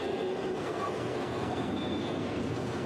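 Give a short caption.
Double-stack intermodal freight train passing close by: a steady rumble and rattle of container cars on the rails, with thin, high wheel squeal coming and going.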